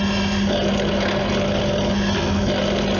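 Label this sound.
drill press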